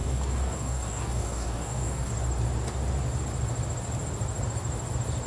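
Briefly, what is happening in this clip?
Steady high-pitched trilling of insects such as crickets.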